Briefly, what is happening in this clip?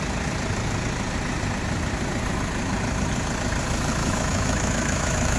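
A motor running steadily with a low hum.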